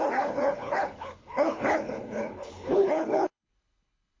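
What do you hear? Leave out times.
Several kennel dogs barking rapidly over one another, a dense, continuous din.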